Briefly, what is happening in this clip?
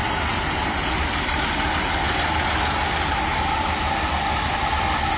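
Malkit combine harvester running steadily while harvesting wheat: a constant diesel drone under loud machine noise, with a steady high whine.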